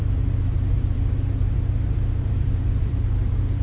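A steady low hum with faint hiss, unchanging throughout, with no distinct sound events.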